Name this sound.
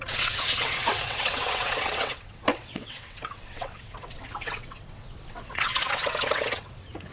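pouring water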